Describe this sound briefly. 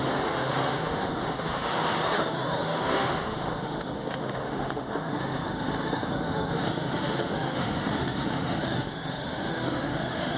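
Go-kart engine running steadily up close, a constant loud drone with no let-up.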